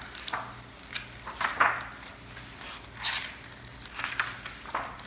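Gift-wrapping paper crinkling and rustling in short, scattered bursts as small fingers pick at the tape on a wrapped present.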